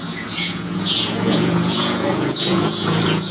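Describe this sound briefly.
Short high-pitched chirps repeating irregularly, over faint low voices in the background.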